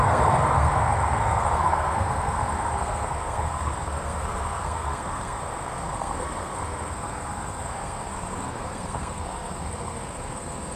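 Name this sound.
cricket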